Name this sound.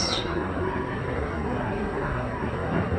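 bird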